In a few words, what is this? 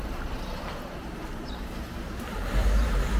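car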